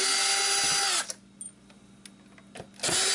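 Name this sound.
cordless drill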